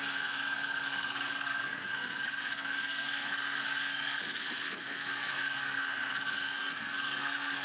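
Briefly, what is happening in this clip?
Zetor 9641 tractor's four-cylinder diesel engine running steadily under load, driving a Vicon mower through standing hay.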